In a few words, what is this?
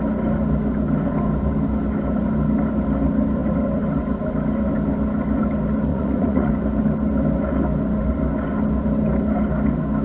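boat engine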